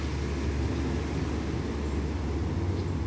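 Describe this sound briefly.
Diesel-hauled passenger train pulling out of the station, its coaches rolling past with a loud, steady low rumble.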